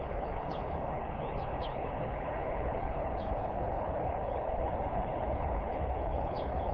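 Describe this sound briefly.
Boeing 737-900ER's CFM56-7B jet engines at takeoff power during the takeoff roll, heard from a distance as steady, even jet noise. Short bird chirps come and go above it.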